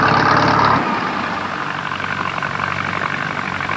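McCormick-Deering farm tractor engine running steadily. It is louder for the first second, then drops suddenly to a lower, steady level.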